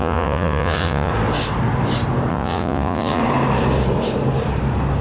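Stick broom swishing across asphalt in regular strokes, about two a second, starting about a second in, over the steady engine rumble of passing road traffic.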